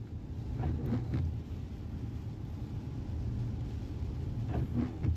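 Steady low rumble of a car's engine and tyres on a wet road heard inside the cabin, under a faint hiss of rain.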